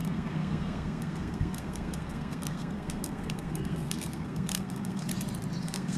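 Small metallic clicks and clinks of split-ring pliers and a steel split ring being worked onto a leader-wire loop: an irregular run of quick ticks starting about half a second in, over a steady low hum.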